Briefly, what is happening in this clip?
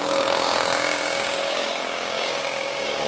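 A small engine running.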